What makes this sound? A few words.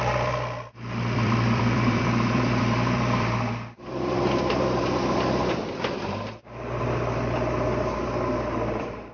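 engine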